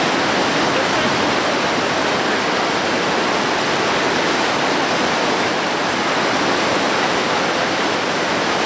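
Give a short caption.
Fast whitewater rapids on the Niagara River rushing past the bank: a loud, steady wash of water noise that never lets up.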